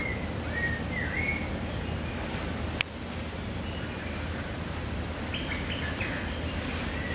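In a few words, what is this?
birds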